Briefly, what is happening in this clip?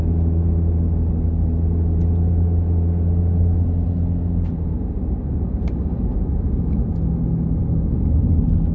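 Car engine running while driving, with steady road noise.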